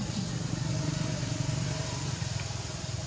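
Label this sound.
vehicle engine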